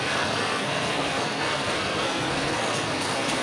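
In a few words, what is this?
freight train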